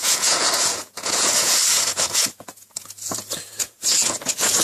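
Paper instruction leaflet rustling and crinkling as its pages are handled and turned, with irregular crackles and short pauses.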